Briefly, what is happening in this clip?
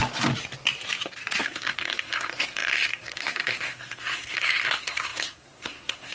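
Irregular crinkling and rustling of things being handled close by, with scattered sharp clicks.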